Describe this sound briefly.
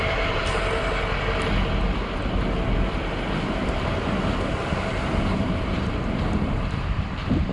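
City street traffic: cars, trucks and a shuttle bus passing on a slushy, snow-covered road, over a steady low rumble of wind on the microphone.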